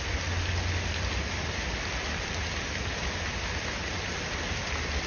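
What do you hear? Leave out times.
Steady rain falling, with a steady low rumble underneath.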